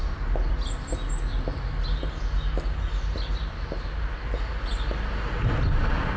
all the mornings of the ... - jun 1 2013 saturday 07:22